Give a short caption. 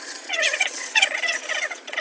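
Liquid fertilizer pouring from a plastic jug into a plastic measuring pitcher in a broken, uneven stream. Clicks and knocks from handling the jug come first.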